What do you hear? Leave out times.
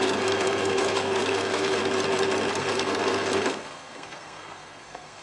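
Old Singer domestic electric sewing machine stitching curtain fabric, its needle going in a rapid, even rhythm over a steady motor hum.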